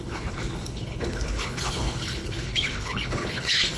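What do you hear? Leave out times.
Pet budgerigars chirping and chattering in short high calls.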